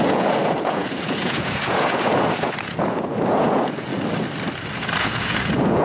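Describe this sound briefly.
Wind buffeting the microphone and skis scraping over packed snow during a fast descent of a steep groomed piste.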